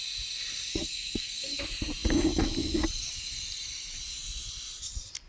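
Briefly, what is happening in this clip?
Hydrogen gas hissing steadily out of a homemade caustic-soda-and-aluminium generator's cylinder valve into a balloon as it inflates.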